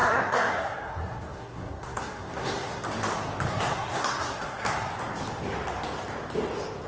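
Table tennis ball being hit back and forth, with sharp clicks of the ball off the bats and bounces on the Donic table in quick succession. A louder, noisy burst comes at the very start.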